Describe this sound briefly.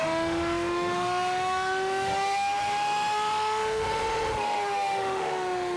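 Honda CB650R's inline-four engine making two wide-open-throttle power runs on a chassis dynamometer after an ECU flash tune.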